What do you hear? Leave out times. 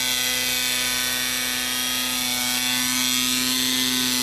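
1980 GMP Cricket model helicopter's small glow engine and rotors running steadily as it hovers: a constant buzz with a high whine that wavers up and down.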